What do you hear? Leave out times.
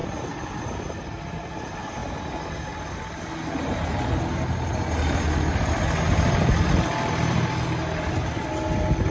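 1997 Massey Ferguson 253 tractor's 57 hp Perkins diesel running as the tractor is driven.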